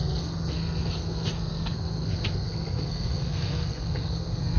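Steady high-pitched drone of insects chirring outdoors, over a low steady rumble.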